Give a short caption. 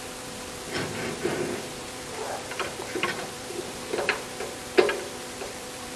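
Small metal clicks, taps and scrapes of a Marelli ignition distributor being lifted, turned one gear tooth and seated back into a Porsche flat-six's crankcase by hand: scattered light handling noises.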